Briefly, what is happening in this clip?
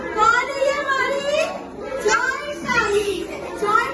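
Several young children chattering and calling out, their high voices running on without a break.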